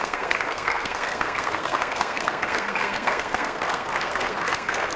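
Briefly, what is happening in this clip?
Audience applauding steadily with dense, even clapping.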